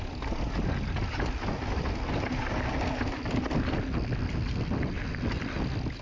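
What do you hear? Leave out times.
Wind rushing over the microphone and the rattle of a mountain bike riding fast down a dirt trail, with tyres on loose dirt and many short knocks over bumps.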